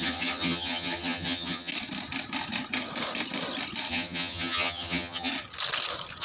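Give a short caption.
Push-type manual corn planter (wheeled jab seeder) rattling and clicking rapidly and evenly as its wheel turns and meters seed while pushed over tilled soil, fading steadily as it moves away.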